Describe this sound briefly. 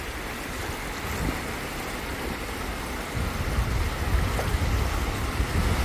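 Small waves lapping and washing in over the shallows at the shoreline, a steady hiss of moving water.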